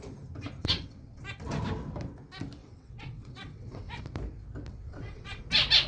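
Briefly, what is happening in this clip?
Zebra finches calling: a string of short, repeated calls.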